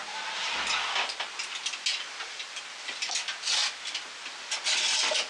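Irregular light clicks and knocks as an electric stove's oven door is opened and a foil-lined baking dish is set inside the oven. The sharpest click comes about three and a half seconds in, and a cluster of knocks follows a second later.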